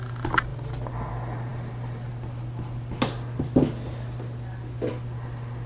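A few short, light knocks and clicks of pencils and an eraser being handled on a desk: one about half a second in, two close together past the middle, one more near the end. A steady low electrical hum runs under them.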